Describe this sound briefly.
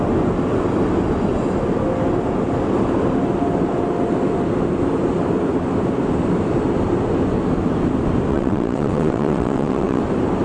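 Steady, loud rumble of a large car ferry's engines and machinery as the ship manoeuvres away from its berth, with faint on-and-off tones above it.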